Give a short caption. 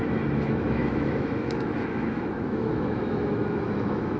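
Heavy diesel engines of a Liebherr 9350 mining excavator and a Komatsu HD785-7 haul truck running steadily during loading.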